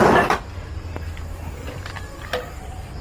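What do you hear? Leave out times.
A metal pot lid is set onto a large metal wok with a light clank that rings briefly. Faint knocks and handling noises follow.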